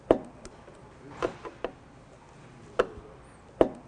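About five short, sharp clicks and taps of a hand screwdriver working the small screws that hold a wine cooler's circuit board, with no motor sound.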